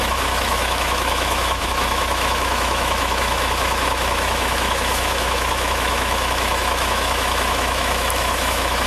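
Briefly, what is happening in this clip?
A 2005 Peterbilt 379's diesel engine idling steadily.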